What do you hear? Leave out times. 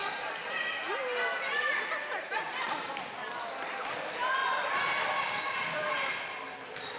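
A basketball being dribbled on a hardwood gym floor amid the shouting voices of players and spectators, echoing in the large hall.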